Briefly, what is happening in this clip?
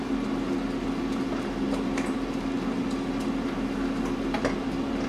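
Air fryer running with a steady fan hum, with a few light clinks scattered through it.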